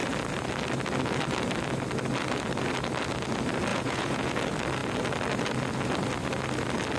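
Wind rushing over the phone microphone on a Harley-Davidson motorcycle at highway speed, over the steady drone of its V-twin engine cruising.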